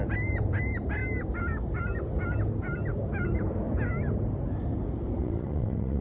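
Geese honking in a rapid series, about three calls a second, fading out about four and a half seconds in, over a steady low rumble.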